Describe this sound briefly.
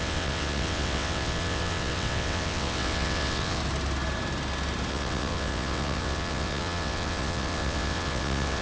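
Helicopter in flight heard from inside the cabin: a steady, loud, deep drone of rotor and engine, with a thin steady whine held on one pitch above it.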